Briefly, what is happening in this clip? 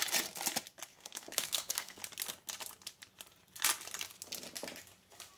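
Foil Pokémon booster pack wrapper being crinkled and torn open.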